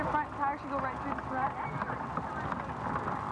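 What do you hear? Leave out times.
Indistinct voices calling and talking.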